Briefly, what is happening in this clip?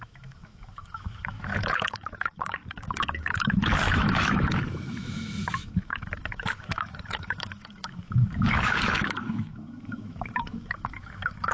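Scuba regulator exhalations underwater.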